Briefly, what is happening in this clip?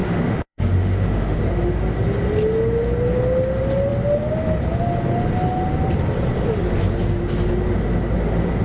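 Interior sound of a Scania K94UB bus under way: the 9-litre six-cylinder Scania DC9 diesel and ZF automatic drivetrain running with a steady low rumble.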